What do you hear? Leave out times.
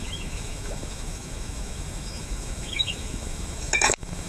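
A few light clinks and knocks of a steel kitchen knife against a wooden log cutting board.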